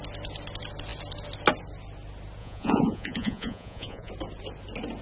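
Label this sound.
fuel pump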